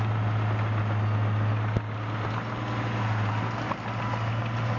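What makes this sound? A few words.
bulldozer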